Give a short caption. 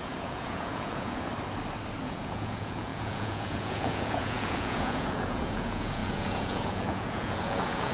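Road traffic passing through an intersection.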